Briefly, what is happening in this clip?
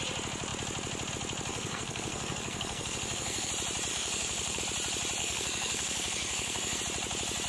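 Table circular saw bench (serkel) with a large blade spinning and ripping planks of waru (sea hibiscus) wood, over a rapid, even knocking beat.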